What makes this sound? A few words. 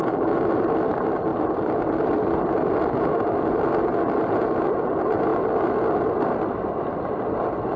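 wind noise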